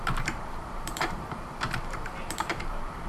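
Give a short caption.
Typing on a computer keyboard: a string of irregular keystrokes with short gaps between them.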